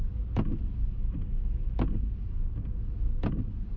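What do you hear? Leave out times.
Steady low road and engine rumble inside the cabin of a 2005 Subaru Forester driving on snow.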